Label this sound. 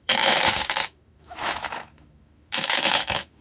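metal charms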